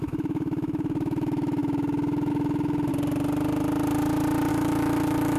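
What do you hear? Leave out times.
Commuter TE390 three-wheeler's engine running loud while the machine is ridden, its pitch rising and falling several times as the throttle is opened and eased off.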